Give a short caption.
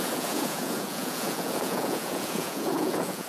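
Sea rushing and splashing along the hull of a sailing yacht as it drives through waves under sail, with wind buffeting the microphone. The water noise comes in surges as waves break against the side.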